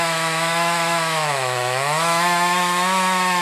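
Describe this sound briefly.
Gas chainsaw bucking a felled log: the engine runs at a steady high pitch.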